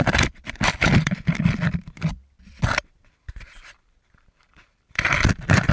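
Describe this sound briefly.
Handling noise on the camera's microphone: fingers scraping, rubbing and knocking on the camera body in irregular bursts, with a few sharp knocks.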